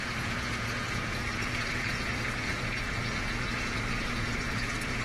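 Water splashing and bubbling steadily in an aquaponics fish tank, over a steady low hum.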